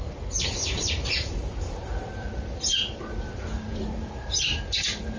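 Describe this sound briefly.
Small songbirds chirping in short, high calls.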